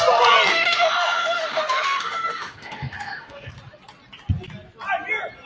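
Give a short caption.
Basketball dribbling on a hardwood gym floor, a run of short low thumps under the game.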